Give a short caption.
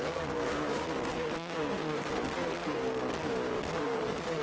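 Dirt bike engine running close up, revving up and down as the rider works the throttle through snow.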